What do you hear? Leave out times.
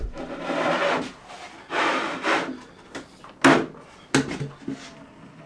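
Wood being worked and handled.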